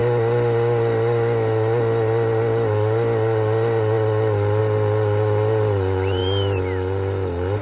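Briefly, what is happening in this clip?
Gas chainsaw cutting into a eucalyptus trunk.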